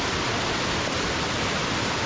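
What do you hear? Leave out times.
Steady rushing of a mountain headwater stream's fast-flowing water, loud and unbroken.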